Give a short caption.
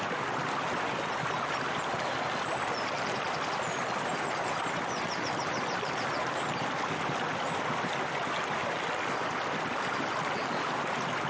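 Steady running and bubbling water of a hot spring, with faint high-pitched quick trills a few times.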